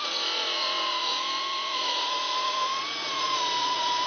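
Pneumatic air tool cutting a strip of sheet steel: a high, steady whine over a loud hiss, spinning up at the start and dipping slightly in pitch now and then as it bites into the metal.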